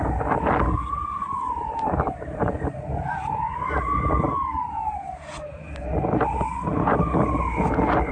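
Wailing alarm siren, its pitch rising and falling about every three seconds, over a low rumble and wind noise.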